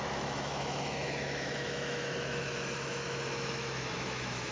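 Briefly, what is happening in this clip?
Tractor engine running as it drives a tractor-mounted stone crusher through stony ground, the crusher's churning mixed in with the engine.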